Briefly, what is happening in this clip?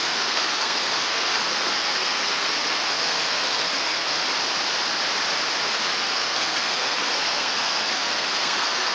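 Heavy rain falling on a roof, a loud, steady, dense hiss.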